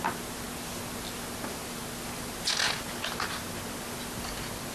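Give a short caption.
Pages of a hardcover picture book being turned by hand: a few light taps.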